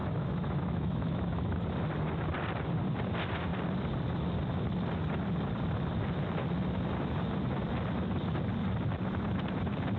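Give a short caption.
Steady, loud wind rush on the microphone of a camera riding along on a moving mountain bike, with a few brief knocks and rattles from the bike over the trail.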